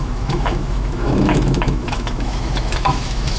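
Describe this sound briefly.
Irregular small clicks and taps of a screwdriver and metal probe parts being handled on a workbench, over a steady low hum.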